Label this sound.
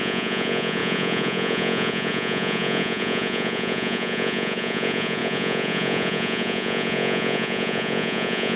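chainsaw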